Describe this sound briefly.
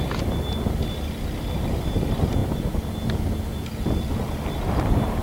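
Wind rushing over the microphone outdoors, a steady low rumble with scattered faint clicks.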